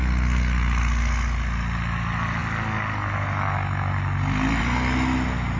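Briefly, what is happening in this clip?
Light bush plane's piston engine and propeller running as it taxis up close.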